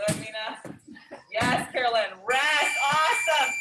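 A person's voice with pitched, gliding syllables in several bursts, joined in the second half by a thin steady high tone.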